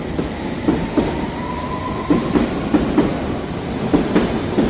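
London Underground train running through the station: a steady rumble with wheels clattering irregularly over the rails, and a brief high squeal about a second in.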